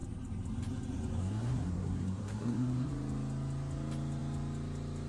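Turbocharged 5.3-litre V8 engine running hard, its pitch climbing for a couple of seconds and then holding steady.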